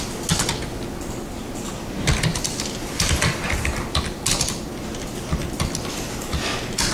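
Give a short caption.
Typing on a computer keyboard: irregular keystrokes in short clusters, with pauses between them.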